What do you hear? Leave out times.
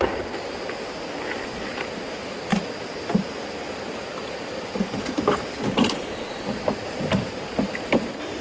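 Irregular sharp clicks and knocks.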